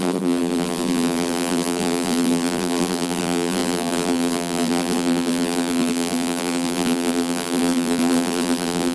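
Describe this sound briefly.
Diesel locomotive engine idling: a steady drone that holds the same pitch throughout.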